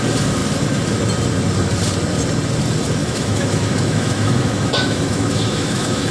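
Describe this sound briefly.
Steel wok on the fire with a steady rushing noise.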